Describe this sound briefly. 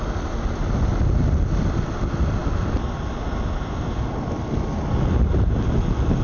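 Motorcycle cruising at steady highway speed: the engine running under a steady rush of wind over the rider's microphone.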